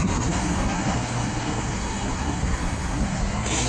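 Outdoor city ambience: a steady low rumble of road traffic, with a small thump just after the start and a brief high hiss near the end.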